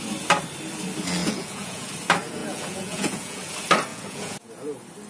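Long metal ladle stirring oily gravy in a large aluminium cooking pot, knocking sharply against the pot's side four times over a steady sizzle. The sound cuts off suddenly about four and a half seconds in and stays quieter after that.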